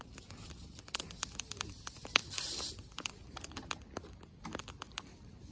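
Wood campfire crackling with irregular sharp pops, and a short hiss about two seconds in.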